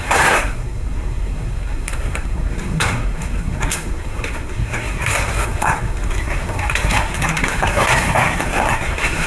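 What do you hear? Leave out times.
Playing cards collapsing from a house-of-cards structure pulled down by rope: scattered light clicks of single cards falling, building into bursts of many cards clattering down.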